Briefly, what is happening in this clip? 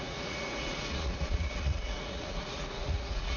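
A Boeing 737 MAX 8's CFM LEAP-1B turbofan engines running at takeoff thrust during the takeoff roll: a steady jet noise with a few held whining tones. Low gusts of wind rumble on the microphone now and then.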